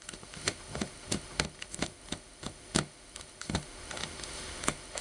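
Irregular light clicks and taps of a small plastic spoon poking and scraping moist candy paste in a plastic kit tray, with fingers handling the tray, about three or four a second, one a little louder about two and a half seconds in.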